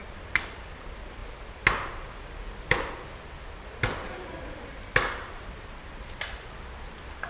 grube louise, cutting wood in the forest